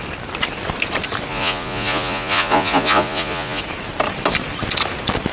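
Eating sounds: chopsticks clicking and scraping on ceramic plates, with chewing. Sharp, irregular clicks, bunched about two and a half seconds in, the loudest near four and a half seconds in.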